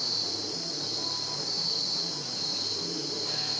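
A steady, high-pitched chorus of insects such as crickets, swelling and fading a few times.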